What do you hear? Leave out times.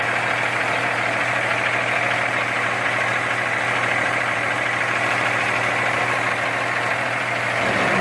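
A Cummins ISX inline-six diesel in a Kenworth T600 idling steadily, heard close to the open engine bay with the radiator fan turning.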